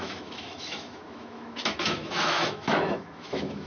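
A thin steel sheet being handled and laid on a wooden workbench: a few knocks at the start, a scraping slide about two seconds in, then a sharp clank as it comes down, and one smaller knock after.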